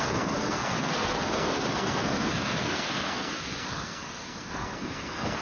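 Ocean surf breaking and washing up the beach, with wind buffeting the microphone. The wash swells about half a second in and eases off after about three seconds.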